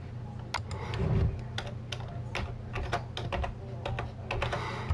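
Computer keyboard typing: irregular runs of short key clicks.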